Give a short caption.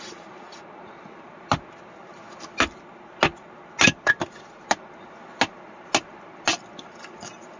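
Hatchet splitting firewood on a wooden chopping block.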